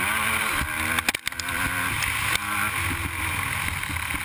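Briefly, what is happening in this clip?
A 250-class motocross bike's engine being ridden hard round a dirt track, its pitch rising and falling again and again as the rider opens and closes the throttle and shifts through corners and straights.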